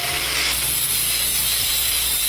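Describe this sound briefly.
Angle grinder cutting off the protruding tips of bolts.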